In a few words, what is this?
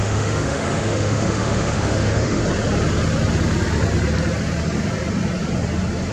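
vehicle engine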